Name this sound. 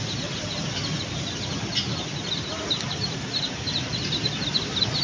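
birds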